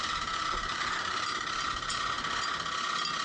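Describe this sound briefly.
A large electric fan running: a steady drone with a fast, even rattling pulse.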